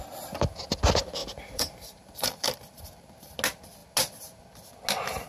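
Plastic display bezel of an MSI GL62 laptop being pressed into place by hand, its clips snapping into the lid with a series of sharp, irregularly spaced clicks.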